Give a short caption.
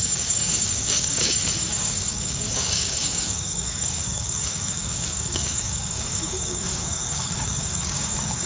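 Steady high-pitched insect chorus, one continuous shrill tone that holds unbroken throughout.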